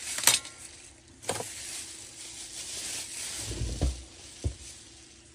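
Scattered clicks and knocks of small tools and parts being moved about on a workbench, with a heavier low thump about three and a half seconds in.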